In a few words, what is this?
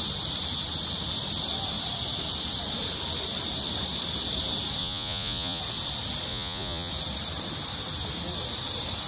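insects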